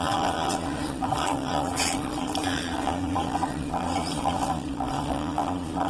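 Honda motorcycle rear wheel spinning in its drum brake: a steady hum with a soft haze and faint pulses about twice a second, and no squeak or rattle from the brake shoes. It is the sign that the brake-shoe spring noise has been cured by refitting and greasing the shoes.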